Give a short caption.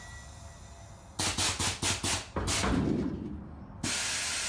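Air-ride suspension on a Chevrolet C10 being worked through its switch-box valves.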